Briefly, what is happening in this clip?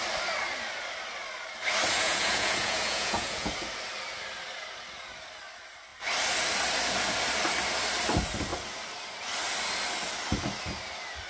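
Loud power tool running in long stretches.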